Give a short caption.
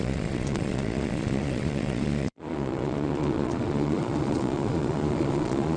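Steady in-flight cabin noise of a Boeing 787: the even rush of engines and airflow heard from a window seat.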